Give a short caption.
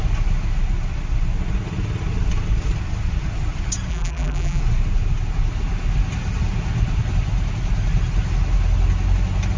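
Vehicle engine and road noise heard from inside the cabin while driving, a steady low rumble.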